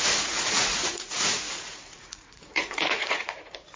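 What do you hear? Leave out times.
Thin plastic bag crinkling and rustling while whole button mushrooms (champignons) are tipped from a plastic bowl into it and tumble in, with short knocks among the rustle.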